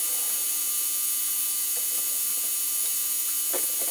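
Steady electrical hum with a constant hiss, and a faint click about three and a half seconds in as metal forceps dip into a caustic soda stripping bath.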